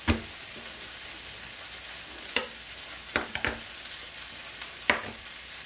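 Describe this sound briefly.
Chef's knife knocking on a wooden cutting board as garlic cloves are crushed and chopped.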